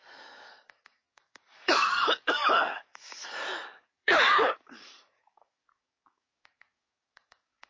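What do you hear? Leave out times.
A man coughing and clearing his throat.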